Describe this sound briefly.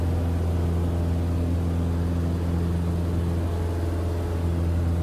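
Piper Super Cub's piston engine and propeller droning steadily in level flight, heard inside the cabin as a deep, even hum.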